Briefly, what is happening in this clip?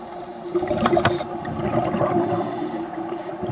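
A scuba diver breathing through a regulator underwater.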